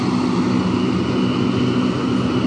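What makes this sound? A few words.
diesel locomotive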